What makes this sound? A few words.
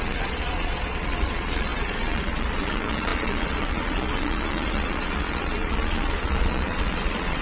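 truck engine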